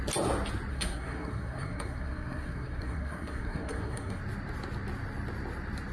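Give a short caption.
Small metallic clicks and ticks of a hand driver working the screws into an e-bike hub motor's side cover.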